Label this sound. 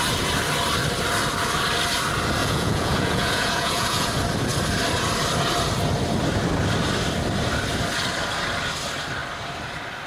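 steam locomotive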